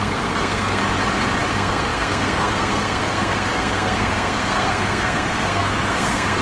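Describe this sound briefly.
Diesel engines of parked fire trucks idling with a steady low hum.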